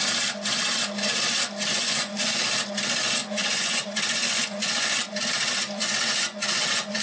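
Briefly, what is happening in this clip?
Turning gouge cutting into a large log spinning on a Burt wood lathe.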